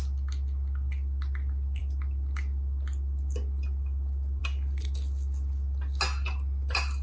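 Baby macaque brushing and chewing on a manual toothbrush, making scattered clicks and scratchy scrapes of bristles and plastic against its teeth. Under them a steady low hum is the loudest sound, and it cuts off suddenly just before the end.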